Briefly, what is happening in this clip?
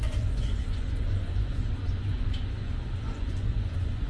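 Kitchen sound of fried-pizza dough in a pot of hot oil sizzling with a steady hiss over a constant low hum. Scattered clinks of utensils come through it.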